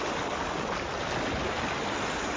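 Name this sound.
ocean waves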